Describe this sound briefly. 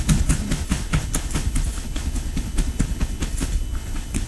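Hacking tapotement massage: the edges of loose-fingered hands chopping over and over on bare shoulders and upper back, a fast, even stream of soft, dull thuds.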